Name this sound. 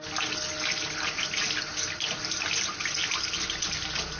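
water tap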